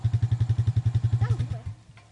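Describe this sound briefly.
ATV engine running steadily as it tows a small trailer.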